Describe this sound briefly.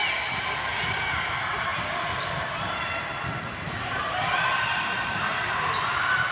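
Volleyball gym noise: many voices of players and spectators calling and cheering over one another, with the thumps of volleyballs being hit and bouncing on the court.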